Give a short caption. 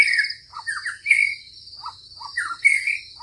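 Songbirds chirping and twittering in quick runs of short rising and falling notes, over a continuous high-pitched trill like insects.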